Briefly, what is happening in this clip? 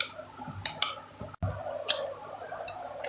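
A few faint clicks and taps as a small doll is handled and set into a toy bunk bed.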